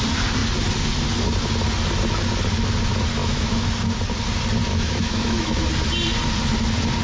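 City street traffic on a wet road: car engines running at low speed under a steady hiss.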